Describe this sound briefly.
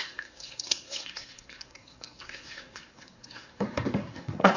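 Hand wet-sanding with 3M P800 wet-and-dry abrasive paper on a painted metal sign.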